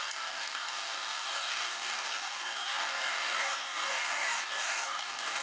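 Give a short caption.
Drill press running with a twist bit cutting through steel flat strap.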